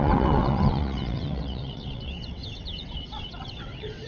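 Caged towa-towa (chestnut-bellied seed finch) singing a run of quick, high chirping notes, repeated again and again. A loud rushing noise swells in the first second and is the loudest sound.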